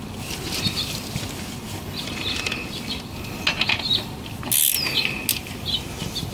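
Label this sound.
bird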